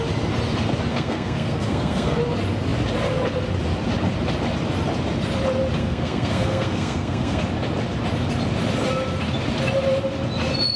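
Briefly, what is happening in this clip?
A freight train of empty steel gondola wagons rolling past on the rails, with a steady rumble and rattle.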